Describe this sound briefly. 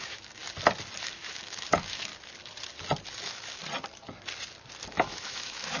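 Kitchen knife chopping vegetables on a wooden chopping board: yardlong beans being cut into short pieces.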